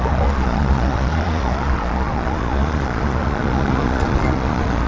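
Distant emergency vehicle siren on a fast yelp, its pitch rising and falling about three times a second, over a steady low rumble. The siren fades out a little past halfway.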